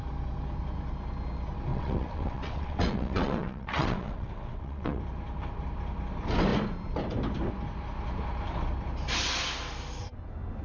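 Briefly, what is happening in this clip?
Semi tractor's diesel engine running as the truck pulls up alongside and stops.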